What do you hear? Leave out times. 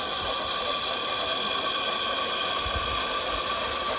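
RC hydraulic excavator's hydraulic pump whining steadily as the sorting grab is worked.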